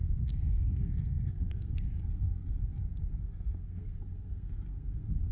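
Ram 1500 Rebel's 5.7-litre Hemi V8 running at low speed as the truck crawls through a deep sandy rut: a steady low rumble, with scattered sharp clicks over it.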